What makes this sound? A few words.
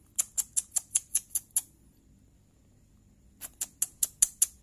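clicks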